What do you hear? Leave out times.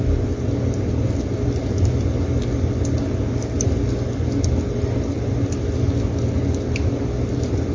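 Split firewood burning in a wood stove's firebox: scattered small crackles and pops, irregular, over a steady low rumble.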